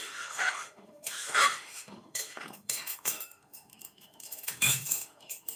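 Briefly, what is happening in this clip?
A spatula scraping and clinking against a kadai, in irregular strokes, as it stirs a thick saag curry with potato pieces.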